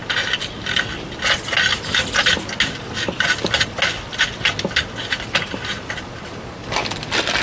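Small metal parts clicking and clinking as O2 sensor plugs with copper washers are handled and fitted into the bungs of chrome motorcycle exhaust header pipes. Near the end comes a crinkly rustle.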